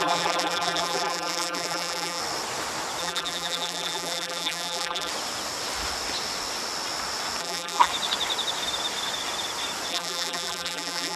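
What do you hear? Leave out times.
Insects trilling in a field.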